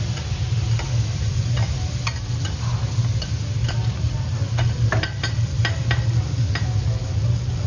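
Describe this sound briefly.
Seafood sizzling on a teppanyaki steel griddle while metal spatulas scrape and tap against the hot plate, with many sharp clicks scattered throughout. A steady low hum runs underneath.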